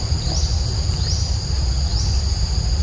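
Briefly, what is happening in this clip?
Forest insects trilling steadily at a high pitch.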